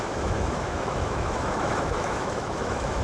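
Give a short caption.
Sea waves breaking and washing over a rocky shore: a steady, unbroken surf.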